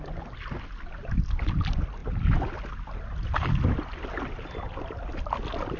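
Water splashing and sloshing around a small boat, with irregular low thumps and a sharp knock near the end.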